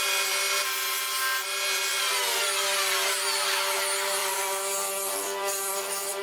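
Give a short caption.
Bench grinder running with a steady whine while its stone wheel grinds a steel plane iron, a rasping hiss over the motor.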